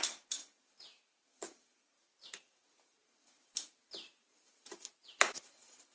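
Steel spoon clinking and scraping against a ceramic bowl while stirring thick batter: irregular taps, several with a short high squeak as the spoon drags on the bowl.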